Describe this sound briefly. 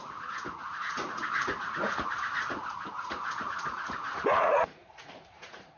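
Jump rope slapping the floor in a quick, even rhythm of clicks.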